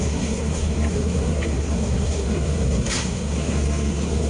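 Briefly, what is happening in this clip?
Long-arm excavator's diesel engine running steadily, heard from inside the operator's cab as a loud low drone.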